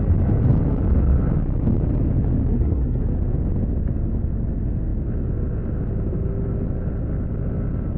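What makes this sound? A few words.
motorcycle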